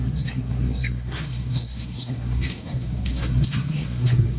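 A small bird chirping over and over in short high notes, about two a second, with one longer rising call near the middle. Under it run a steady low hum and the soft clicks and smacks of people chewing food.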